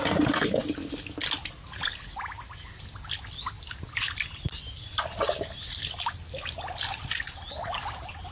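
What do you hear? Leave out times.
Hands and legs squelching and sloshing through thick, wet mud as the hands feel through it for fish, with drips and small splashes of muddy water.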